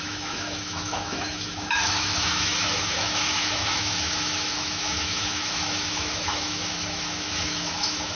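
Marinated chicken pieces sizzling as they go into hot oil in a pot to brown. The sizzle jumps up sharply about one and a half seconds in and then holds steady; a single knock comes near the end.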